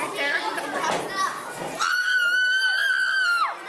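Mixed chatter from a small crowd with children's voices, then one long, high-pitched scream held at a steady pitch for about a second and a half, dropping as it cuts off near the end.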